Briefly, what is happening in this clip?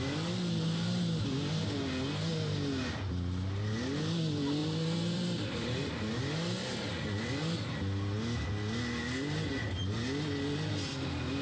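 2019 Can-Am Maverick X3 Turbo R's turbocharged three-cylinder engine running while the machine is driven.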